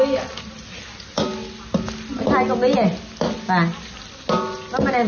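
Metal spatula stirring and scraping diced pork around a steel wok over sizzling oil. The spatula clanks against the wok about five times, each clank ringing briefly.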